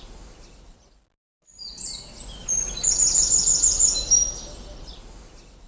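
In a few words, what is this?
birdsong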